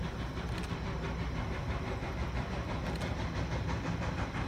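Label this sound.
steam locomotive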